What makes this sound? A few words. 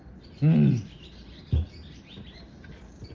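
man's voice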